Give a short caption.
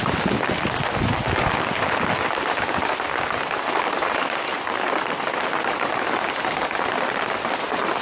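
Light rain falling in mountain forest, with a dense patter of close drops ticking on leaves.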